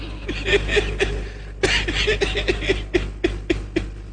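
Laughter in a run of short repeated bursts, a few a second. It eases briefly, breaks out again louder about two seconds in, then trails off near the end.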